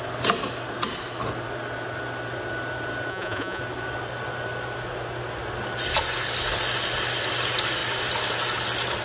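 Kitchen faucet running water into a pot to fill it. About five and a half seconds in, the water turns to a louder, brighter hiss for about three seconds, then cuts off with a click.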